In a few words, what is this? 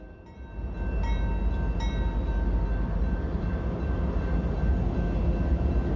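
train horn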